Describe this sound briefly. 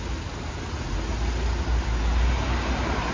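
City street traffic: vehicles passing over a steady hiss of road noise, with a low rumble that swells and fades.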